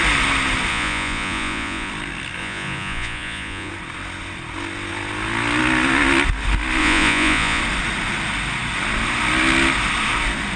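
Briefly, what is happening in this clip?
Motocross bike engine heard from a camera mounted on the bike, revving up and falling back again and again as the throttle opens and closes around the dirt track.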